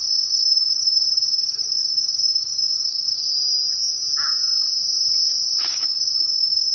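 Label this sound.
insects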